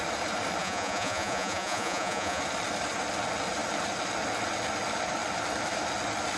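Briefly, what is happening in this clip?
Steady, unbroken hiss and hum of a lit glassblowing bench torch and the running shop equipment around it, with no strikes or changes.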